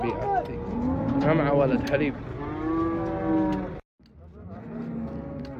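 Cattle mooing: several calls, then one long, drawn-out moo about three seconds in. The sound breaks off for a moment about four seconds in, and fainter mooing follows.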